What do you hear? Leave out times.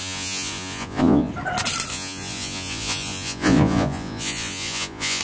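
Stick (arc) welding on a sheet-metal boat hull: the arc crackles and sizzles in stretches, breaking off and restarting, with a few dull knocks in between.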